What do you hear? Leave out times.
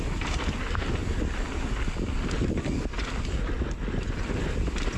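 Wind rushing over the microphone of a camera mounted on a mountain bike descending a dirt singletrack, with the tyres rolling on the dirt and frequent small knocks and rattles from the bike over the bumps.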